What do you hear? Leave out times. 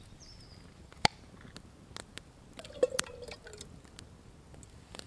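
Wood campfire crackling with frequent, irregular sharp pops.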